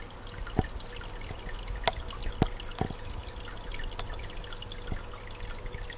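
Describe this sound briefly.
Aquarium water trickling steadily over a low steady hum.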